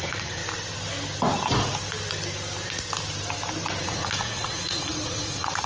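A tempering of lentils, seeds and dried red chillies frying in a little hot oil in a kadai, giving scattered small pops and crackles over a steady low hum, with a couple of louder knocks about one and a half seconds in.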